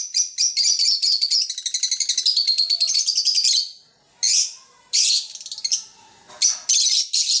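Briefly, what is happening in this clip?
A cage of lovebirds, lutino peach-faced and green Fischer's, chattering together in continuous shrill twittering.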